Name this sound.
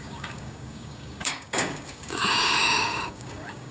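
wire cutters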